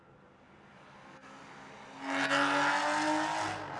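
Aston Martin sports car accelerating hard past at full throttle. Its engine builds as it approaches, jumps to its loudest about two seconds in, then falls away as it pulls off up the track.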